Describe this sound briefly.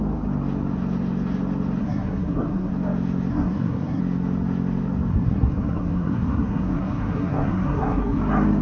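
1995 Ford Escort wagon's four-cylinder engine running with an open exhaust: a 6 to 8 inch hole between the catalytic-converter pipe leaves only the cat muffling it, so it is ludicrously loud.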